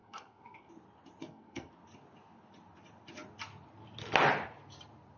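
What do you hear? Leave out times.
Light clicks and taps of insulated wires and tools being handled against a metal breaker box and its breakers, with two short scraping rustles.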